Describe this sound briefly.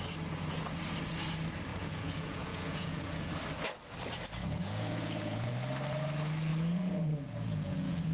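Vehicle engine running steadily.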